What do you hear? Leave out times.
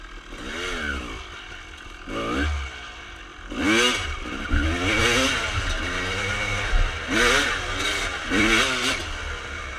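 Honda CR250R two-stroke single-cylinder dirt bike with an aftermarket Pro Circuit exhaust being ridden.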